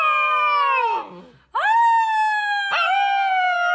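Husky-type puppy howling in two long, high calls. The first slides down in pitch and fades out about a second in. The second starts shortly after, rises briefly and then sinks slowly.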